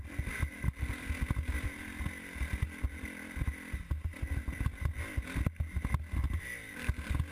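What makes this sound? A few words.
dirt bike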